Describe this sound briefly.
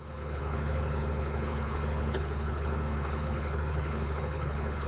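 A few brief knocks.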